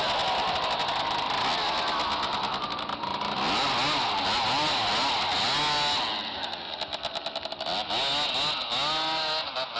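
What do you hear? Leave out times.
Athena 80cc scooter engine revving as the scooter pulls away, its pitch rising and falling several times with the throttle.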